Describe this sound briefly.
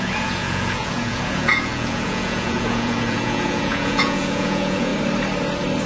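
A steady mechanical hum.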